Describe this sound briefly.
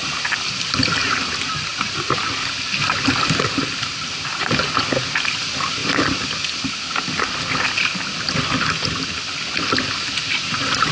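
A kayak being paddled through floodwater: irregular splashes and drips from the paddle strokes over a steady hiss.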